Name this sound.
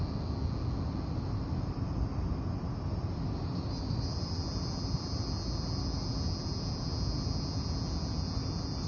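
insects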